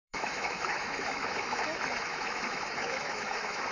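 Water gushing steadily out of the end of a PVC pipe into a shallow muddy puddle, a constant splashing rush.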